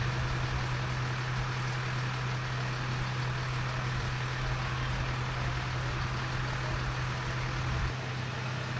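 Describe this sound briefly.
Steady low drone of idling emergency-vehicle engines, with indistinct voices in the background.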